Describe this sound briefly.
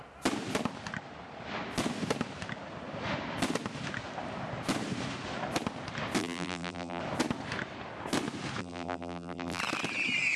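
A 25-shot, 2.5-inch fireworks shell cake firing in sequence.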